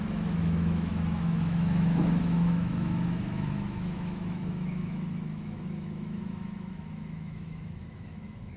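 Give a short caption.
A motor vehicle's engine running in the background as it passes.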